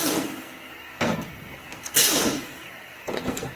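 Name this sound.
power ratchet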